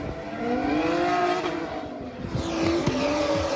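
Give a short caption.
Twin-turbo Nissan 350Z VQ35DETT V6 drifting: the engine revs up and down in repeated rising and falling sweeps over a steady haze of tyre squeal.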